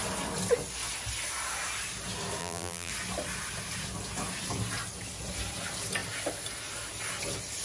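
Sink faucet running water into the basin, a steady rush.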